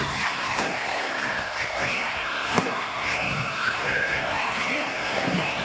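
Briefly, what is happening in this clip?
Several radio-controlled UTV trucks racing on a smooth concrete floor: their electric motors whine, rising and falling with the throttle, over tyre skids and scrubbing.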